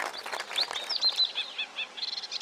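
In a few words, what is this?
applause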